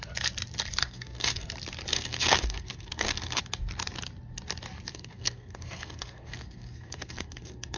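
Foil-lined Topps baseball card pack being torn open by hand: a run of ripping and crinkling of the wrapper, loudest about two and a half seconds in, then thinning to lighter crinkles as the wrapper is pulled back.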